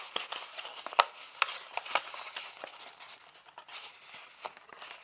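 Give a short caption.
A creased sheet of origami paper crinkling and crackling as hands collapse and twist it along its folds. Many small, irregular snaps and rustles run on without a pause.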